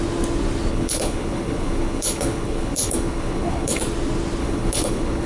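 Tactile push button on a breadboard pressed about five times, roughly once a second. Each press is a quick double click of press and release, stepping an Arduino menu's selected function forward. A faint steady hum runs underneath.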